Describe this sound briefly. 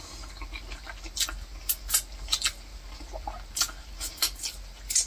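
Close-miked mouth sounds of eating: faint chewing with scattered wet clicks and smacks as seasoning is sucked off the fingers.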